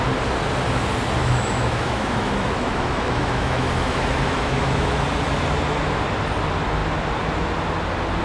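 Steady road-traffic noise: an even, continuous rumble with a low hum underneath.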